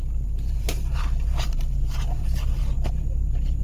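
Steady low rumble inside a car's cabin, with scattered light scrapes and taps as an inspection camera and its cable are handled in a soft zippered case.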